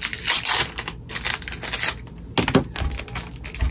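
Plastic card holders and their tape being handled, with irregular crinkling rustles. The loudest rustle comes about half a second in, and a couple of sharp plastic clicks follow near the three-second mark.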